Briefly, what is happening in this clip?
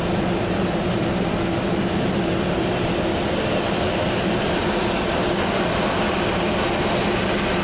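Steady, even engine noise of distant traffic in a city, a continuous rumble and hiss with no distinct events.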